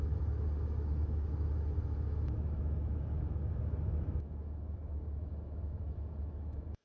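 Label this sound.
van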